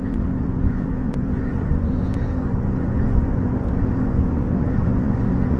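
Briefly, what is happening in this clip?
A steady motor hum at a few fixed pitches runs throughout.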